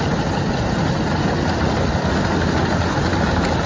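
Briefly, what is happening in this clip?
Kubota DC-105X combine harvester working a rice crop, its diesel engine and threshing machinery running steadily under load: a constant low drone with a dense rushing noise over it.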